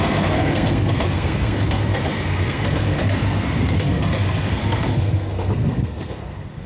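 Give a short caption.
JR Shikoku 2700 series diesel express train passing at speed, its diesel engines running under a steady low drone and its wheels clacking over the rail joints.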